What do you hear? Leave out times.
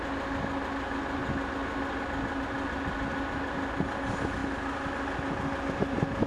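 Steady engine hum of heavy lifting machinery.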